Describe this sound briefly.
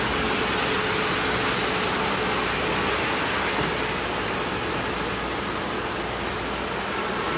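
Steady bubbling hiss of ramen boiling in a bowl on an automatic induction ramen cooker, under a faint steady hum.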